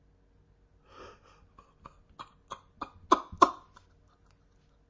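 A man laughing in disbelief: short breathy bursts, about three a second, that start about a second in and grow louder before stopping near four seconds.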